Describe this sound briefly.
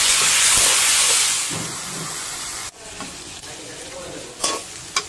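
Sliced onions sizzling in hot oil in a wok.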